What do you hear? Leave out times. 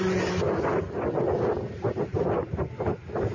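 Racing kart engines running as karts lap the circuit, their note wavering up and down, with wind buffeting the microphone.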